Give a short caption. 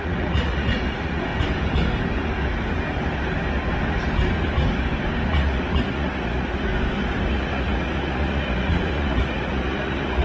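ČD railjet passenger train rolling in along the platform with a steady low rumble.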